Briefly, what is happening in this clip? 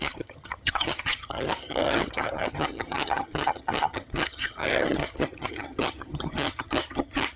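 Close-miked chewing and crunching of a spicy shrimp dish: a dense run of quick wet mouth clicks and crunches, picked up by a clip-on microphone at the collar.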